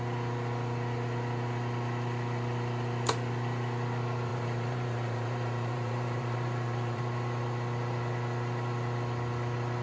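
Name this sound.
electric motor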